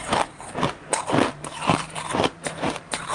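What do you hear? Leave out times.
Crushed ice being bitten and chewed close to a clip-on microphone.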